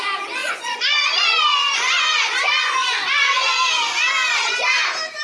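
A crowd of young children shouting and cheering together in a classroom, many high voices overlapping without a break.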